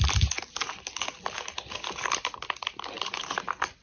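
Crinkling of a small plastic slime pouch being handled and picked at with fingers: many quick, irregular crackles. A few low thumps come near the start.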